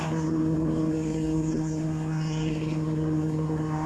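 A steady low hum holding one constant pitch throughout, with a few faint, short high chirps in the middle.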